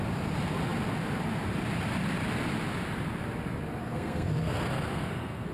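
Steady hissing and rumbling ambience of an indoor ice rink, with hockey play far off at the other end. A brief low swell comes a little before the end.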